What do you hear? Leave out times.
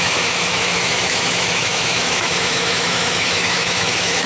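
Thin beef steaks sizzling steadily in a hot stainless-steel skillet.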